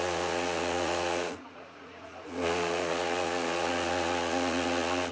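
Steamship Schaarhörn's steam whistle blown in two long blasts, each a steady tone over a loud hiss. The first is already sounding at the start and stops about one and a half seconds in; the second starts about a second later and stops just before the end.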